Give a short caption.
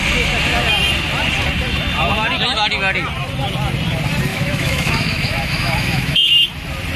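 Highway traffic passing close by: a low steady rumble of heavy trucks and other vehicles.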